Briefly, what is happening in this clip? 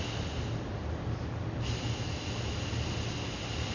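Slow, soft breathing picked up close on a lapel microphone.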